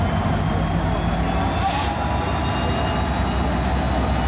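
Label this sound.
diesel locomotive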